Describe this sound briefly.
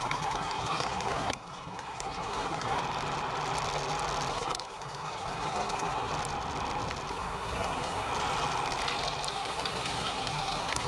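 Steady wind and road noise on a bicycle-mounted camera's microphone while riding at racing speed in a bunch of road bikes, dipping briefly a few times.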